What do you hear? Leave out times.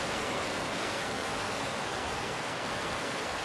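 A long string of red firecrackers exploding in a continuous rapid crackle that blurs into one dense rattle.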